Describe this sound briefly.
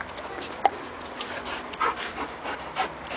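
A dog panting close to the microphone.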